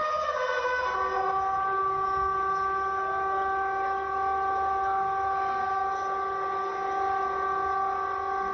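Bugle call sounded as the flags are lowered: a short higher note, then one long held lower note that lasts about eight seconds and stops about a second before the end.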